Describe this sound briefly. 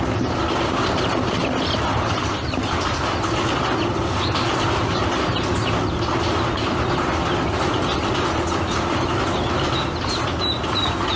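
Ducklings pecking grain from a plastic basin: a dense, steady patter of bills tapping and scraping on the plastic.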